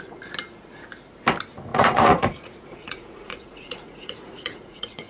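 A spoon stirring instant coffee in a ceramic mug, clinking against the inside about twice a second, with a louder run of clinks about one and a half seconds in.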